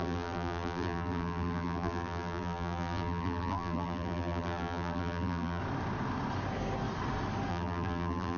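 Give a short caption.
ASV RT-40 compact track loader's diesel engine running steadily under load, heard from inside the cab, with a higher whine that comes and goes several times.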